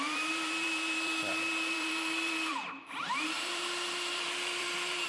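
Metabo HPT cordless rebar bender/cutter running with no rebar loaded: its battery-powered motor and gearbox spin up to a steady whine as the bending disc swings round to 180 degrees. The whine stops briefly a little after two and a half seconds in, then runs again and winds down, falling in pitch, near the end.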